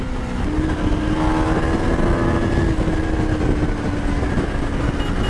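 KTM Duke 250's single-cylinder engine running at a steady pace under way, its pitch edging up slightly about a second in and then holding.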